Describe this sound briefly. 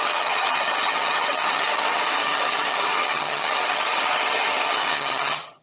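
Electric overhead hoist motor running steadily with a whine, moving a car body shell on its lift.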